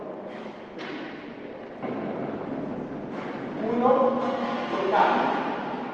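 A man's voice speaking briefly in a large, echoing sports hall, over a steady background noise of the hall.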